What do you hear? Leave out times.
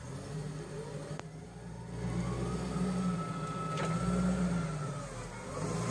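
Yale GLP25VX LPG forklift engine running as the truck drives closer, growing louder, its engine pitch rising and falling with the throttle.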